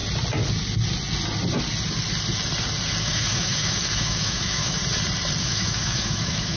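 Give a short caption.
Shredded cabbage sizzling in a frying pan, the hiss jumping up as the lid comes off, while a spatula stirs it. A few sharp knocks of utensils against the pan.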